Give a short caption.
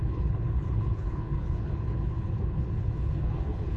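Dubai Metro driverless train heard from inside the car while running between stations: a steady low rumble of the wheels on the track with a faint steady whine.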